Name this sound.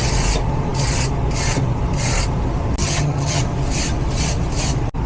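brush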